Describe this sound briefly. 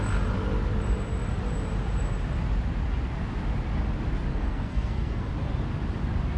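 Street traffic.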